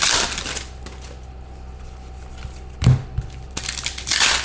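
Foil wrapper of a football trading-card pack crinkling and tearing as it is opened by hand, in short rustling bursts: at the start, about three seconds in, and again near the end.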